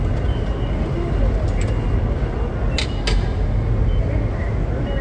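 Short, faint high beeps from a reserved-seat ticket vending machine's touchscreen as its buttons are pressed, with two sharp clicks about three seconds in, over a steady low background rumble.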